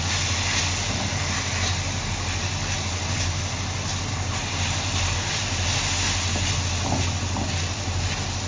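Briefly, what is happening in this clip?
Steady hiss and sizzle of desiccated coconut cooking in a nonstick pan over a low gas flame as condensed milk is poured in and stirred with a silicone spatula, with a constant low hum underneath.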